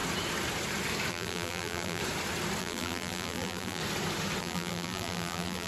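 Steady rush of running water flowing through an indoor tank of live ayu, cutting off suddenly at the end.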